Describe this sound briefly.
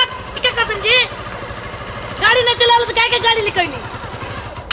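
Small motorcycle engine running at low speed, a steady low hum under everything.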